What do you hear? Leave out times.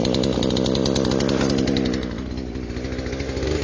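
Poulan Pro 18-inch two-stroke gas chainsaw just started and blipped up and down several times.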